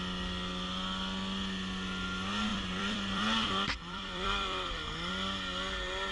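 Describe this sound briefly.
Snowmobile engine revving up and down while the sled is ridden through deep powder.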